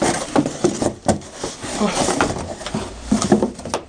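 A wooden sword case being pulled out of a long cardboard box: cardboard scraping and rustling, with a string of knocks as the wood bumps the box.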